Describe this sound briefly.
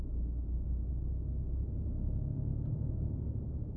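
Steady low engine and road rumble heard inside the cab of a Mercedes-Benz Actros 1848 truck cruising on a highway.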